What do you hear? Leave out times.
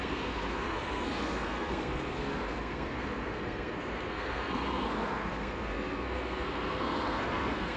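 Steady wind rushing over the microphone and tyre noise on tarmac from riding electric two-wheelers at speed.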